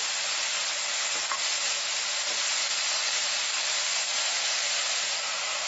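Shredded cabbage sizzling steadily in a nonstick pot over medium-high heat while a spatula stirs it, with one small tick about one and a half seconds in.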